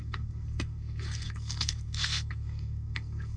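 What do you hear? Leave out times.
A person chewing a french fry: soft wet clicks and a few brief crunchy bursts, over a steady low hum.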